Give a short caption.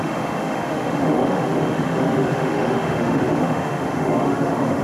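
A New York City subway train of R62-family cars running through the station with a steady rumble of wheels on rail.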